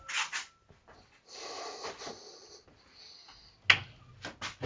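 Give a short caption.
Metal weights being handled.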